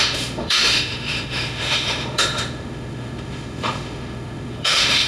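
Metal ladle clinking against a stainless steel saucepan and meal-prep bowls while black beans are scooped and served: a handful of short sharp clinks, the loudest within the first second and another near the end.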